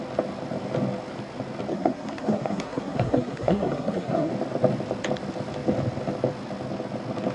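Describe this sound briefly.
Burning sneakers crackling.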